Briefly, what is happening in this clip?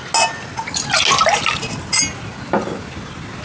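Water poured in several short splashes from a plastic bottle into small cups and from a cup into a stainless steel Turkish coffee pot (cezve), with a few light knocks of cups and pot between the pours.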